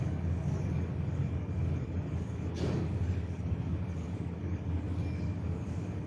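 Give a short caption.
Damp, gritty sand-cement mixture being crushed and raked by hand against a floor. It makes a continuous low, grinding rumble with scattered sharper crunches as clumps break apart.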